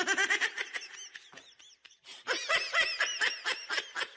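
A person laughing in two quick runs of high-pitched, rapid ha-ha pulses, the second longer.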